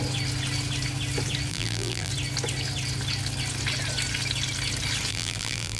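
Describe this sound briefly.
Oil sizzling in a wok as stuffed capsicums deep-fry, with birds calling.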